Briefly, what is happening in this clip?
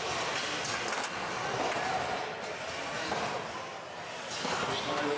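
People talking in a noisy arena over the clatter of small combat robots driving and knocking into each other on the floor.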